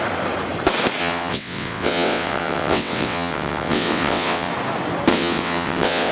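Consumer fireworks going off, a continuous crackle and hiss broken by sharp bangs from aerial bursts, about one or two a second at uneven intervals.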